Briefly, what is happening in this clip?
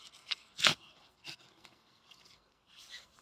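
A spade being driven into loose soil and worked through it.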